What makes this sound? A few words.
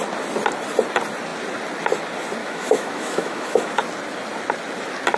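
water lapping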